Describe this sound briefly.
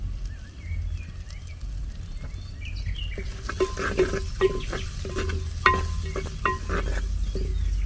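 Onion, green chili, pandan leaves and cinnamon frying in a clay pot, stirred with a ladle that clicks and knocks against the pot in two runs of rapid strokes.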